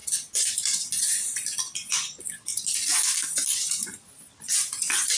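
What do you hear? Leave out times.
A small dog's claws clicking and scratching on a hardwood floor as it walks and turns about. Faint, irregular ticks.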